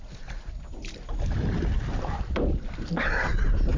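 Kayak paddles splashing in shallow sea water, in a few sharp strokes, with a low wind rumble on the microphone that grows louder toward the end.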